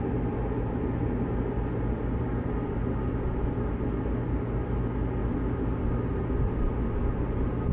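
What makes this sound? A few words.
machine hum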